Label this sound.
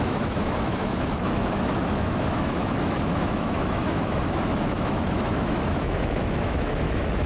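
jet aircraft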